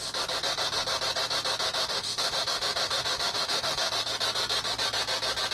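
Handheld spirit box sweeping radio stations: a steady hiss of static chopped into rapid, even pulses, about six a second.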